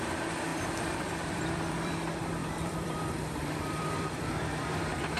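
Large Caterpillar crawler bulldozer's diesel engine running steadily under load as it pushes earth, a constant low drone over heavy machine noise.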